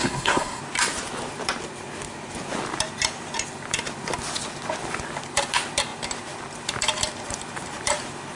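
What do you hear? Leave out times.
Wrenches and other hand tools clicking and clinking on a diesel engine's metal fuel injector lines and fittings as they are loosened for removal.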